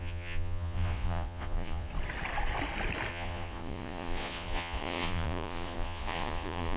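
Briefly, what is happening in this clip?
Splashing and rustling as a hooked largemouth bass is dragged through shallow water and wet grass onto the bank, with many irregular crackles and clicks.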